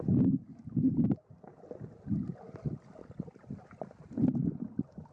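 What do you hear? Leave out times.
Muffled underwater sound of swimmers struggling in a pool, heard through a submerged camera: sloshing water with irregular dull thumps as bodies and limbs push and kick.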